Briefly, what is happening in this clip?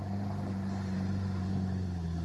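Off-road 4x4 SUV engine pulling hard under load as it climbs through deep mud.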